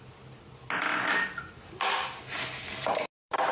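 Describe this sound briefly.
Kitchen clatter: dishes and metal utensils clinking and knocking in a string of short bursts.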